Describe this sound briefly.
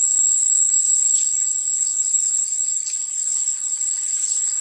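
Steady, unbroken high-pitched insect chorus, a continuous shrill trill.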